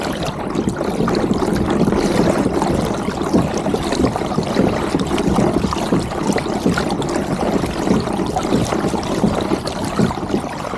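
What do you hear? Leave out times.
Water lapping and gurgling along the hull of a kayak as it glides through calm water, heard right at the waterline: a steady wash with many small splashes.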